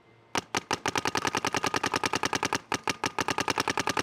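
Paintball marker with a 15-inch HK Army XV one-piece barrel firing a long rapid string of shots, about twelve a second, with a brief break about three seconds in.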